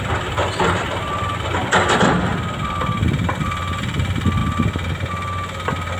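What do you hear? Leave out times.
Heavy construction machinery running: a steady diesel engine drone with scattered clanks and knocks.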